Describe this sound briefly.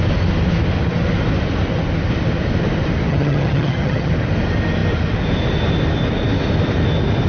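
Double-stack intermodal railcars of a BNSF freight train rolling steadily past, with a continuous low rumble of steel wheels on rail.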